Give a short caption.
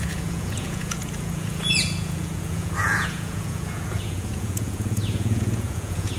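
Crows cawing a few times over a steady low hum.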